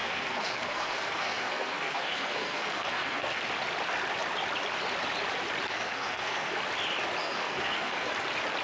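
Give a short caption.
A shallow creek babbling steadily over rocks and pebbles, a continuous rush of water with small splashes and trickles mixed in.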